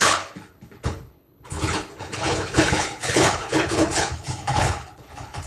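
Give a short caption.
Metal kitchenware clattering as a strainer is fetched from among pots and pans.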